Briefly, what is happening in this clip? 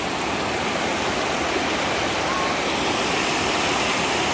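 Water rushing and splashing in shallow white-water rapids over flat rock slabs.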